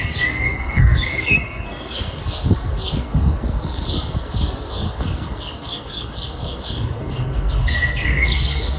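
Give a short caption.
Small birds chirping in quick, repeated high notes with a few sliding calls, over a steady low background rumble.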